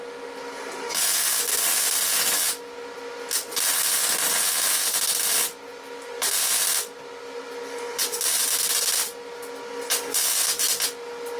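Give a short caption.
Arc welding with a wire-feed (MIG) torch on thin sheet steel.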